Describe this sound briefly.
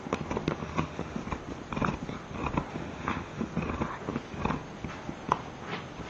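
Staffordshire bull terrier puppy gnawing an antler.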